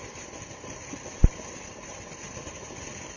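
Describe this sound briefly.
Firework wheel-and-fountain spraying sparks with a steady hiss.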